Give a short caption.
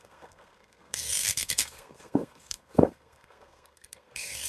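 Cordless drill driving self-tapping hex-head sheet-metal screws through a stove pipe trim ring into a metal ceiling support box: four short, high-pitched whirring bursts, one per screw, with short knocks and clicks between them as the driver is moved from hole to hole.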